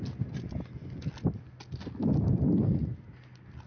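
Footsteps crunching on gravel, with a gust of wind buffeting the phone microphone a little after two seconds in, over a steady low hum.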